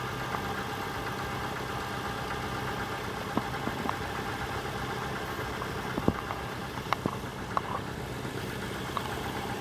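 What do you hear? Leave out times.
An engine running steadily.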